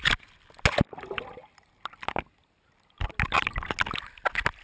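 Sea water slopping and splashing against a GoPro camera's waterproof housing at the surface, in irregular sharp slaps. Near the middle the sound drops almost away for a moment, then the splashing starts again.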